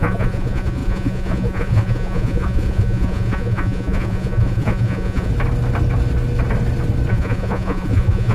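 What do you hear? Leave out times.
Commercial stacked tumble dryers running: a steady low motor-and-drum hum with a faint steady whine, and irregular light clicks and taps from the load tumbling in the drum.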